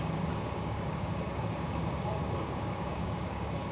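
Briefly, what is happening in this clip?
Large truck engine idling with a steady low hum.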